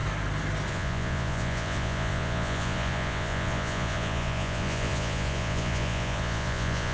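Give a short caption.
Farm tractor's engine running steadily while it pulls a small square baler that is baling hay, the baler's pickup and plunger working along with it.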